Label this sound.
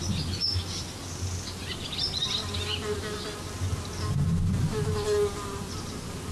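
insect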